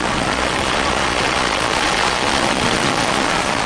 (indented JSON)
{
  "title": "北濱公園, Hualien City - sound of the waves",
  "date": "2016-12-14 16:16:00",
  "description": "sound of the waves\nZoom H2n MS+XY +Sptial Audio",
  "latitude": "23.98",
  "longitude": "121.62",
  "altitude": "9",
  "timezone": "GMT+1"
}